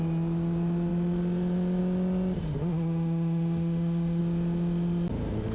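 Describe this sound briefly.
Kawasaki Ninja ZX-25R's 250 cc inline-four running through a Yoshimura R11 aftermarket exhaust under way.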